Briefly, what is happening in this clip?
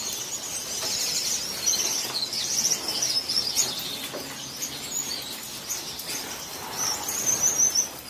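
Gouldian finches chirping and calling continuously, many quick high calls overlapping.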